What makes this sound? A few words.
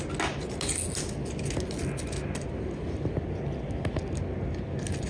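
pen writing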